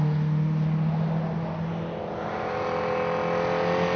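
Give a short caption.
Historic saloon race car engine running at high revs on the circuit, a steady engine note.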